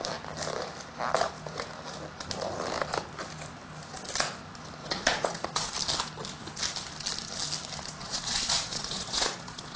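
Hands tearing open a trading card box and the foil-wrapped card pack inside, the packaging crinkling and tearing in quick irregular rustles.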